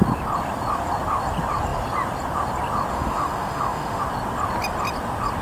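A wetland animal repeats a short call steadily, about three times a second, over a low background rumble, with a single low thump just after the start.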